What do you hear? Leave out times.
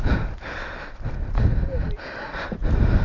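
Hard breathing of a person scrambling up boulders, close to the microphone.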